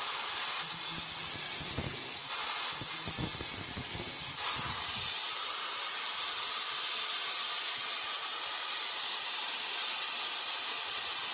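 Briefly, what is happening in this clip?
Electric angle grinder with a cut-off wheel, running steadily with a high hiss-like whine.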